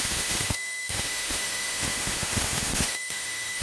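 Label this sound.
MIG welder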